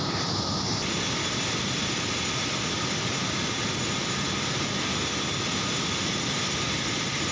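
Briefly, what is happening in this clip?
Paper machine running: a loud, steady industrial roar of the wet end as pulp stock flows over the forming section and rolls turn, with a few constant whining tones.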